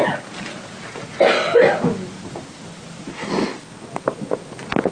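A person coughs loudly about one and a half seconds in, with a fainter cough-like breath about two seconds later. Near the end comes a quick run of sharp clicks and taps from a beer can being handled against a foil packet.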